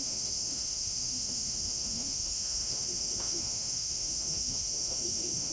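Steady, high-pitched chorus of night-singing insects, unbroken throughout, with faint distant voices of people underneath.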